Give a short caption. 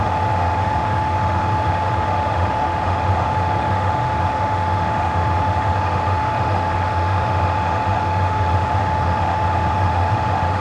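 Steady whir of a BGA rework station's hot-air blower, with a constant whine over a low hum.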